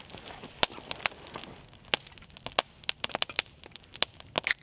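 Pine campfire crackling, with irregular sharp pops.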